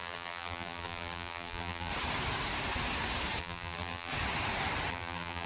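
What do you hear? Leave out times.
Steady outdoor background noise: an even rushing hiss over an unsteady low rumble.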